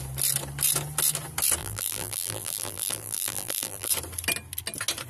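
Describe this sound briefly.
Hand ratchet wrench clicking in quick, even strokes as dashboard mounting bolts are loosened.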